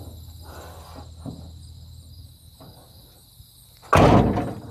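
The freshly painted door of a 1988 Ford F-150 cab being swung shut about four seconds in: a single loud slam with a short ring, after a few faint handling clicks. The door is being closed to check its fit on newly adjusted hinges.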